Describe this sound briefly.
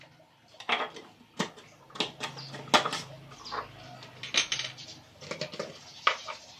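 Glass seasoning jars and kitchen containers clinking and knocking as they are picked up and set down, with a stainless steel pot nearby.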